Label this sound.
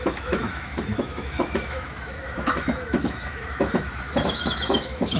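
goat chewing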